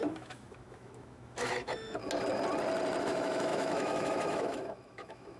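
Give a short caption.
Janome sewing machine sewing zigzag stitches, going in short slow spurts of individual stitches.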